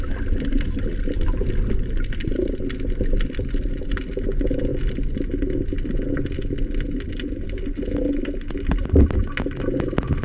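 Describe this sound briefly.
Underwater sound from a camera in a waterproof housing: a muffled wash of moving water and gurgling, with scattered knocks and clicks against the housing.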